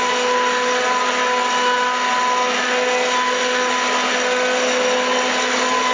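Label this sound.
immersion blender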